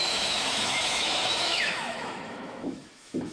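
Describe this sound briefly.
Electric miter saw running and cutting an aspen board: the motor whine rises as it comes up to speed, holds steady.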